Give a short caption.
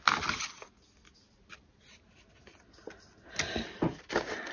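Paper being torn by hand and rustled, in irregular bursts with a few short pauses.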